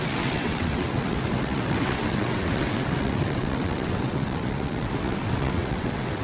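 Steady wash of ocean waves and surf, mixed with wind, an even noise with no distinct events.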